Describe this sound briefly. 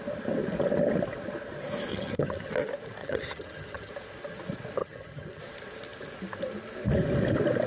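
Scuba diver breathing through a regulator underwater.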